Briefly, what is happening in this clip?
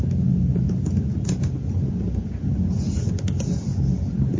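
Large cat exercise wheel turning under a walking Bengal cat.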